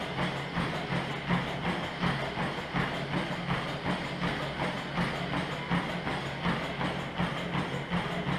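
Running footfalls landing rhythmically on a NordicTrack treadmill's deck, about three a second, over the steady hum of its motor and moving belt.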